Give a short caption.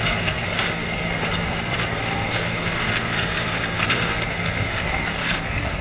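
Small scooter engine running steadily at cruising speed, with wind rushing over the microphone.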